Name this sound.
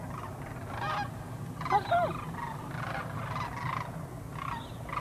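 sandhill crane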